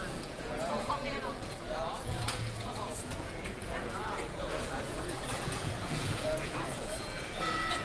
Hal, flea market.
Sur la brocante de Hal, beaucoup de monde, on y parle flamand, un peu français, le carillon puis les cloches de la majestueuse église Sint-Martinuskerk.